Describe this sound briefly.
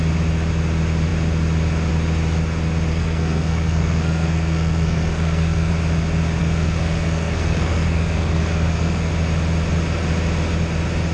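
Light single-engine propeller aircraft's engine and propeller droning steadily inside the cockpit in cruise flight, a constant low hum with an even rush of noise over it.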